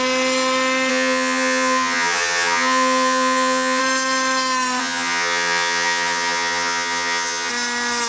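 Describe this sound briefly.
Glow-fuel engine of an RC trainer airplane running with its propeller on a pre-flight run-up. It idles.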